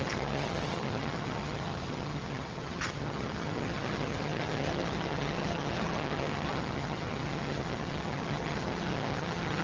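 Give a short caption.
Ocean surf.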